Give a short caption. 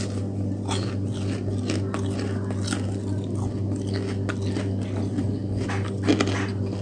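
Close-up chewing and crunching of breaded crispy fried shrimp: many short, irregular crunches with wet chewing, over a steady low hum.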